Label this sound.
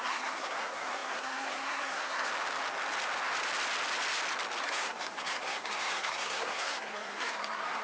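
vehicle engine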